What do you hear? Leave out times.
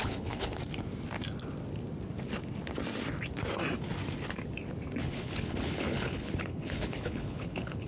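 Close-miked eating of breaded fried food (tonkatsu and fried shrimp).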